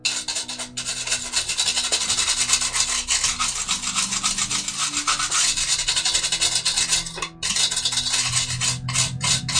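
A stiff brush scrubbing dried salt off a rust-painted plastic model tank hull in fast, scratchy strokes, with a brief pause about seven and a half seconds in. This is the salt-weathering step: the salt mask is brushed away to reveal the rust-coloured undercoat.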